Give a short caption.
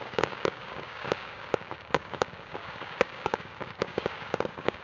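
Fireworks display: aerial shells bursting in quick succession, with many sharp bangs over a continuous crackle.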